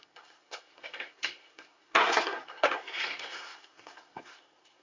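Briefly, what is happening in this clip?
Metal hand tools clinking and clicking as a socket wrench is worked on the bolts of a motorcycle's rear fender strut.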